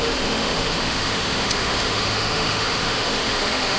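Doosan excavator's diesel engine running steadily as the machine works.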